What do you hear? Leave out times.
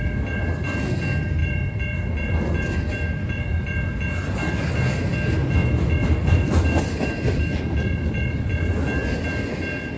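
Double-stack intermodal container train rolling past close by: steel wheels rumbling and clacking along the rail, with steady high-pitched tones held over the rumble.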